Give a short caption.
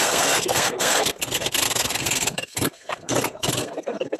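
Fast-forwarded work on a concrete wall: hammering.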